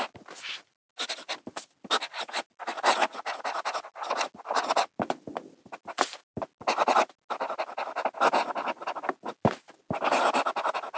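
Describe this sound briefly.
Fountain pen writing on notepad paper: the Cross Townsend's 18K gold medium nib scratches faintly through runs of cursive strokes with short pauses and small ticks where the nib lifts and touches down. The reviewer finds it a smooth, wide nib that is a little squeaky and overpolished.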